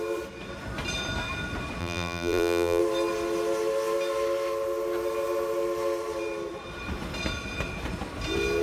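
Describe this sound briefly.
Southern 2-8-0 No. 401's steam whistle, a chord of several tones, sounding the grade-crossing signal: long, long, short, long.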